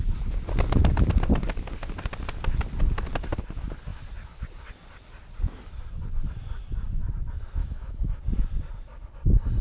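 Dry prairie grass brushing and crackling against legs and gear while walking through it, with a quieter stretch in the middle. Low thumps and rumble come near the end.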